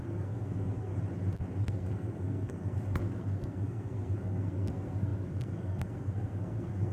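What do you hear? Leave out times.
A steady low hum or rumble that does not change, with faint scattered clicks over it.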